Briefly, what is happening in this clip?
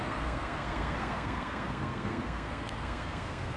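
Road traffic.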